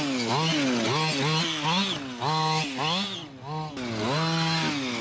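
Losi 5ive-T RC truck's 26cc two-stroke gas engine revving under throttle: held at high revs, then blipped on and off many times, the pitch dropping and climbing with each blip, before settling at high revs again and easing down near the end.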